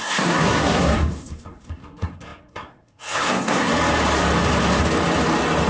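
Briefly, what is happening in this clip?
Ryobi 18V One+ brushed reciprocating saw with a metal-cutting blade cutting into a metal bathtub.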